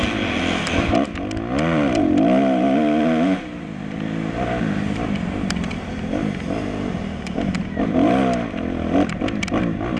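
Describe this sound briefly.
Dirt bike engine under race throttle, revving up and falling back again and again as it is ridden hard through corners and gear changes, with sharp clicks and clatter throughout.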